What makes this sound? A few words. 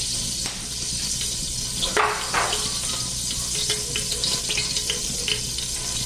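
frying oil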